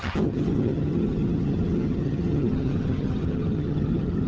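Sport motorcycle's engine starting and catching within about half a second, then idling steadily.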